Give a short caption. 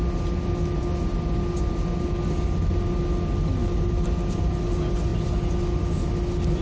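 Airbus A319's CFM56-5B jet engines running steadily at low power, heard from inside the cabin as a deep rumble with a steady hum.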